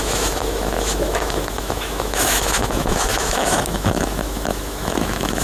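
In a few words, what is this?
handling noise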